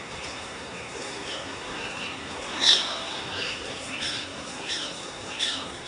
Rhein, starker Regen, Binnenschiff, Halsbandsittich, Urban
Baden-Württemberg, Deutschland, 8 June 2022